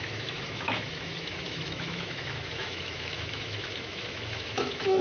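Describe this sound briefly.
Pakoras deep-frying in hot oil in a steel kadai, a steady sizzle. Short, sharp metallic knocks come now and then as the slotted spoon strikes the pan while turning the pakoras and lifting them out.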